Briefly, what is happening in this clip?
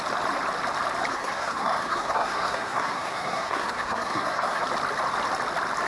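Small creek water spilling steadily through a narrow rock chute into a shallow pool, an even splashing rush of running water that neither swells nor breaks off.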